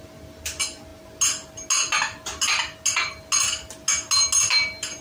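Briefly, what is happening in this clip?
Small glass jar turned in the hands.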